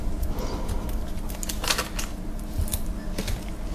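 Light, irregular clicks and rustles of paper craft pieces being handled, as a small paper embellishment is mounted onto a paper nail file box with a foam adhesive dot.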